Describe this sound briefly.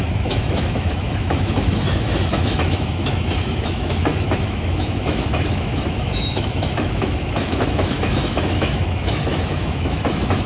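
Double-stack container train's freight cars rolling past: a steady, deep rolling noise with a few faint clicks scattered through it.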